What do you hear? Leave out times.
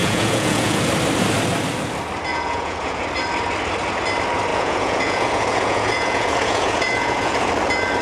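Alco diesel freight locomotives passing close by, with the wheels clattering over the rail joints.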